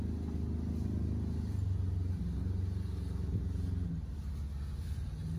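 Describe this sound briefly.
Ford Ranger Raptor pickup driving over wet sand and mud, heard from inside the cab: a steady, loud low engine and tyre rumble.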